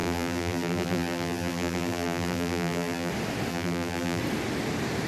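Loud, steady rush of fast white water: Manthoka Waterfall and the river rapids churning just below it.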